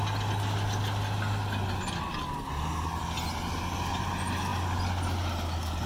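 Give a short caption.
Bulldozer diesel engine working under varying load.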